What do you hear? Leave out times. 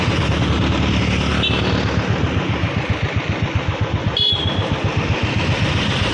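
Road traffic of cars and motor scooters driving through a railway underpass, with a fast, even low throb and a couple of brief high beeps.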